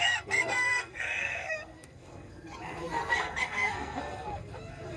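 Gamecocks crowing, with short calls in the first second and one long, drawn-out crow from about three seconds in.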